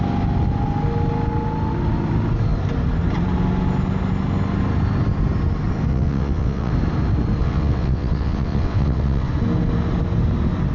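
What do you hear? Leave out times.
Honda Goldwing sidecar motorcycle cruising at road speed: steady wind rush on the microphone and tyre noise over the running engine.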